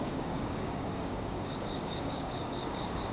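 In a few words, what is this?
insects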